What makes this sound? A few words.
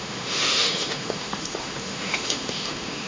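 person eating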